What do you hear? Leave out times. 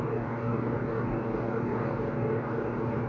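Steady mechanical hum at a fixed pitch, unchanging throughout.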